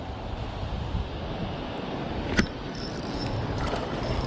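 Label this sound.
waterfall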